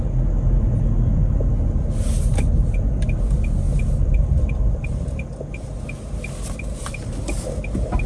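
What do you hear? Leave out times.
Road rumble inside a slowing car's cabin.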